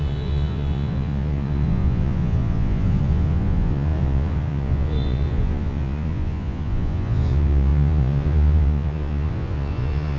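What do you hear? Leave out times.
Busy city street traffic heard from the open top deck of a moving double-decker bus: a steady low rumble of engines and road noise, with short horn beeps several times.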